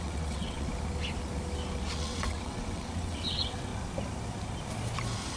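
A few short, sharp taps of a crow's beak pecking at a bird-bath dish, the loudest about halfway through, over a low steady outdoor hum.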